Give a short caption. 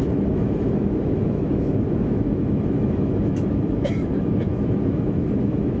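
Steady cabin roar of an Airbus A320 on approach, heard inside the cabin by the wing: engine and airflow noise with a low, even hum.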